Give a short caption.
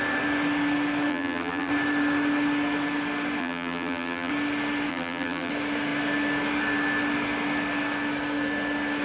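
Quantum X upright water-filtration vacuum cleaner running on carpet with its floor nozzle engaged. It gives a steady motor whine, a little louder and softer in turn as it is pushed over the carpet.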